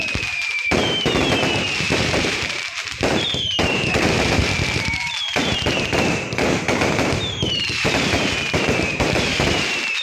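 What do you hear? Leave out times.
Continuous barrage of aerial fireworks: rapid loud bangs one after another.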